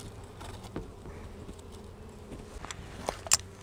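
Honey bees buzzing over an open hive, a steady hum, with a few light clicks about a second in and near the end.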